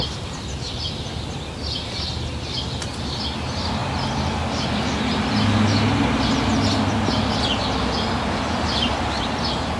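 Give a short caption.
Small birds chirping over and over in the background, many short high chirps.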